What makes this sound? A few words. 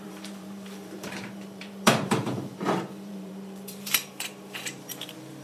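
knocks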